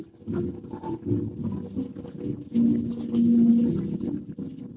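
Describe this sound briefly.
A house cat vocalising in low tones.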